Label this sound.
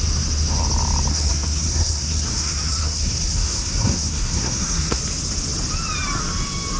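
cat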